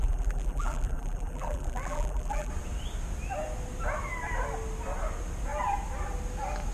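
A pack of hunting hounds baying and yelping in chorus while running a trail, the short calls overlapping one after another. A few sharp clicks come near the end.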